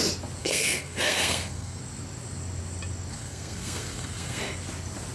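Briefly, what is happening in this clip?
A young woman crying.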